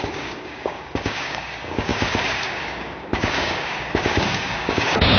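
Many irregular gunshots from guns firing along the range, some in quick bursts of automatic fire. About five seconds in, a loud, dull rumble takes over.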